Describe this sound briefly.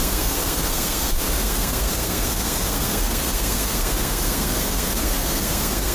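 Steady pink-noise test signal from a PA, picked up by an Audix TR40 measurement microphone.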